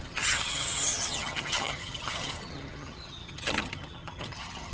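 Water lapping and splashing around a small boat, broken by several short, sharp swishes and knocks, one of them carrying a brief falling whine.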